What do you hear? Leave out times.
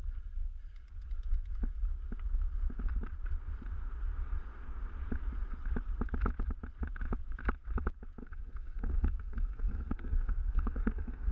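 Wind buffeting the microphone of a GoPro on a mountain bike running fast downhill on dirt singletrack, with the bike rattling and clattering over bumps in quick runs of clicks and knocks.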